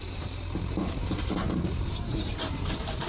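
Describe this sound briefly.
JCB 3DX backhoe loader's diesel engine running steadily under load while the backhoe bucket digs through stony soil.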